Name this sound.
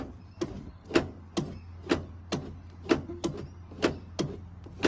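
gas pedal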